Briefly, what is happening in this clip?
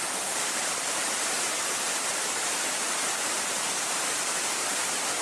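Whitewater mountain stream rushing over boulders: a loud, steady rush of water.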